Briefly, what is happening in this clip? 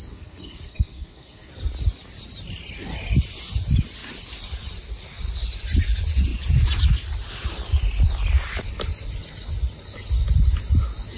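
Insects chirring steadily at one high pitch.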